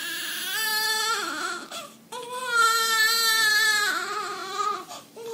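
Newborn baby crying in about four high-pitched wails with short breaths between them, the longest and loudest in the middle, while being wrapped in a blanket.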